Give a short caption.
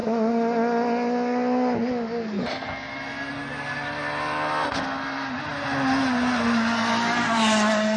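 Rally car engine at high revs, passing close and pulling away up the stage. Its note drops and climbs again at each of several gear changes.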